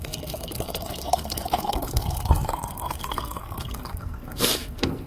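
Freshly boiled water poured into a cup, its pitch rising steadily as the cup fills, followed by a single sharp knock about four seconds in.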